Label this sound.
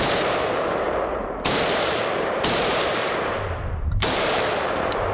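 rifle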